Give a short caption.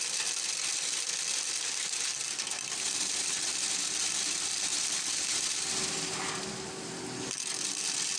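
CyberTec UltraTurn UT250 CNC lathe machining under flood coolant.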